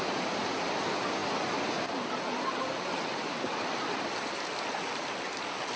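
Fast-flowing floodwater rushing and churning with a steady, unbroken noise.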